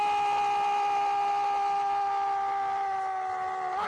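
A radio football commentator's long held goal cry ('goooool'), one loud, steady shouted note sustained for several seconds and sagging slightly in pitch, breaking off about four seconds in. It marks a goal just scored.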